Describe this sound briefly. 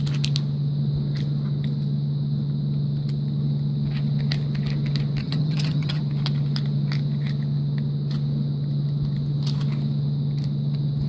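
Small scattered clicks and taps from handling a butane torch lighter and its small plastic parts, over a steady low hum.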